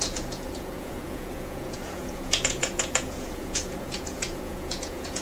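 Computer keyboard being typed on: short runs of key clicks near the start and again through the second half, with a pause of about two seconds between, over a steady low hum.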